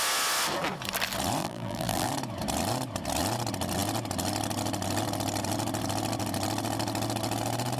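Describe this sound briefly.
Supercharged alcohol-burning engine of a blown mini rod pulling tractor: it idles.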